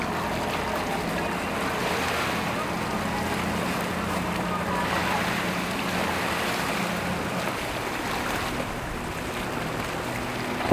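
Monterey cabin cruiser's engine running steadily as it passes through rough water, with the rush of its wake and the waves. A single sharp click near the end.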